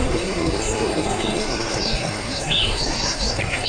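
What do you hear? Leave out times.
Birds calling and chirping, including a run of evenly spaced whistled notes and later a quick series of notes, over steady outdoor noise.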